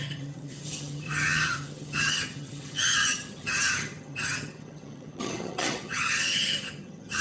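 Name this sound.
parrot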